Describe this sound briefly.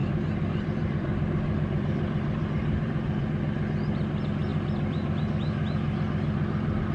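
Diesel locomotive hauling a double-stack container train.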